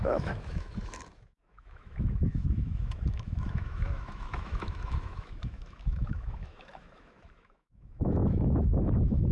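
Wind buffeting the microphone, a low rumble. It drops out to silence twice, briefly about a second in and again just before the end, then comes back louder.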